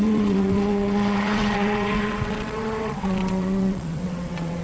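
Rally car engine running hard at high revs on a gravel special stage, the note rising slightly, dipping briefly about three seconds in, then carrying on while fading as the car moves away.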